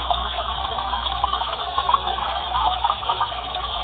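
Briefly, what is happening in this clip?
Steady rushing water of a waterfall, an even continuous roar.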